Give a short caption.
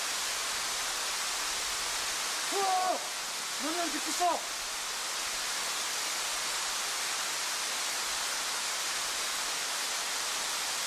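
Waterfall rushing steadily and loudly, covering other sounds.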